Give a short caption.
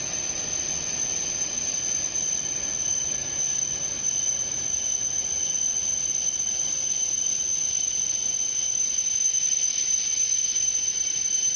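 E7 series Shinkansen decelerating along a station platform as it arrives, its running noise carrying a whine that falls slowly in pitch as the train slows.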